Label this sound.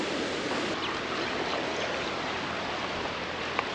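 ocean surf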